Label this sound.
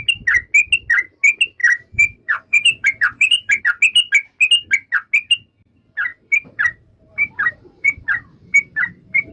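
bulbul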